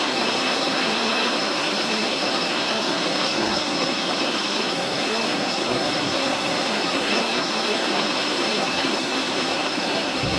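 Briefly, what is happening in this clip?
Jet engines running on an airport apron.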